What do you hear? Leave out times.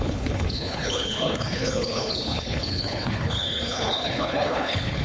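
Basketball being dribbled and bounced on a hardwood gym floor, with short high sneaker squeaks and many knocks as players run the court. Spectators' voices carry through the echoing gym.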